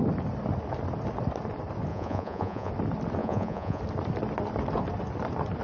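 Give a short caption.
Wind buffeting a moving camera's microphone: a steady low rumble broken by irregular crackles, mixed with the travel noise of the vehicle it rides on.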